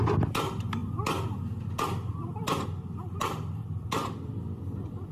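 Long-handled hammer striking a steel truck chassis rail: six blows at an even pace, about 0.7 s apart.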